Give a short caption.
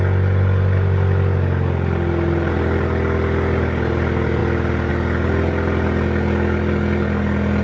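Ford Fiesta ST's 1.6-litre turbocharged four-cylinder engine idling steadily just after being started.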